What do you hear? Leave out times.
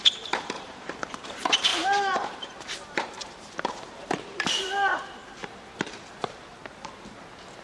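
Tennis on a hard court: a run of sharp knocks from the ball against racket and court.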